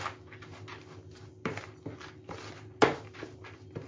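Wooden spoon stirring damp, water-soaked fine bulgur in a plastic mixing bowl: irregular scrapes and knocks of the spoon against the bowl, the loudest about three seconds in.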